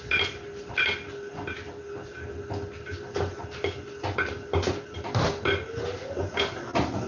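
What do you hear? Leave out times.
Hotpoint NSWR843C front-loading washing machine turning its wash load: a steady motor whine with clicks and knocks from the tumbling laundry.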